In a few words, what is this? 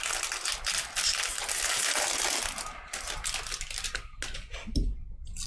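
foil card pack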